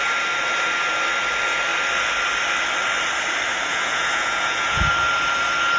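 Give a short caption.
Wagner HT400 heat gun running.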